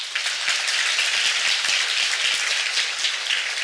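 Audience applauding: a dense, steady crowd of clapping that breaks out suddenly at the close of a talk.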